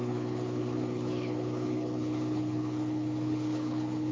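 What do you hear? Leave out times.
Motorboat engine running steadily at speed, with water and wind noise.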